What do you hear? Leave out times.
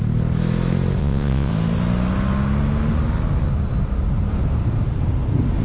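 Steady wind and road rumble from a car driving along.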